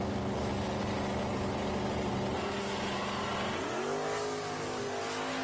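Drag racing cars' engines held at steady revs on the starting line. About three and a half seconds in, the revs climb sharply as they launch, and they then run at full throttle down the strip.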